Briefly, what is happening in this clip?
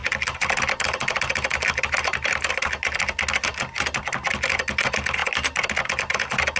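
Fast typing on a laptop keyboard.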